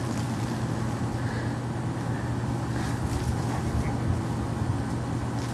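Steady low motor hum with a faint rushing noise over it.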